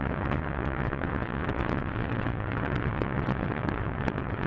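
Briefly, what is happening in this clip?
Yamaha TDM parallel-twin motorcycle engine running at road speed under heavy wind rush on the camera.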